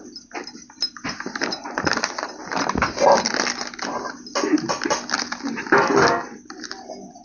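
A dog making short calls a few times, the loudest about three seconds in, over the light rustle of plastic food packets being handled.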